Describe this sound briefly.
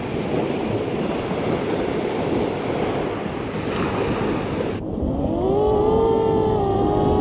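Surf washing onto a sandy beach, with wind on the microphone.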